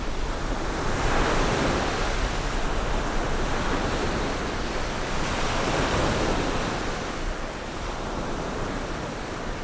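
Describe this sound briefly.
Sea surf on a beach.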